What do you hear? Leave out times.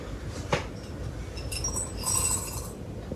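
Coffee bag rustling and crinkling while whole coffee beans are scooped out, in short irregular bursts with a few light clicks.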